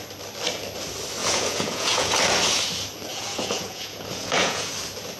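Stiff black chart paper rustling and crinkling as it is wrapped and pressed around a box by hand, with a few sharp crackles, the loudest about two and a half seconds in and another about four and a half seconds in.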